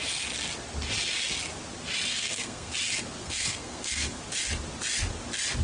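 Karve aluminium safety razor scraping through lathered stubble on an across-the-grain pass: about ten faint, short strokes, coming quicker and shorter in the second half.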